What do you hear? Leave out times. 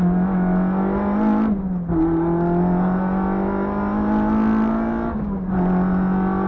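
Peugeot 106 GTi rally car's 1.6-litre 16-valve four-cylinder engine driven hard, heard from inside the cabin. The revs climb and break off sharply several times at gear changes.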